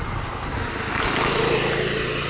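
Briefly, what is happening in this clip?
A motor vehicle engine running.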